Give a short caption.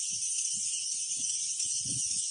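Steady, high-pitched buzzing of a tropical insect chorus that runs without a break. A few soft low thuds come through it.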